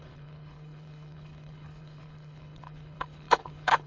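Lips smacking together after lip gloss is put on: three short, sharp smacks starting about three seconds in, over a faint steady low hum.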